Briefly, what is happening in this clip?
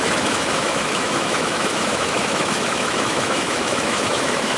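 Shallow forest stream running over stones.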